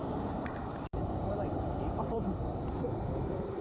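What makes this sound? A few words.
voices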